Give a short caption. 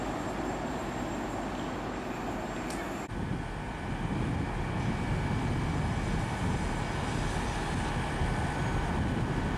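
A train moving through the station.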